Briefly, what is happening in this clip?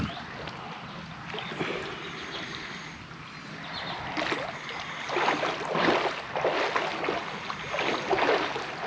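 Water sloshing and splashing around a small boat in irregular swells, with no steady motor tone.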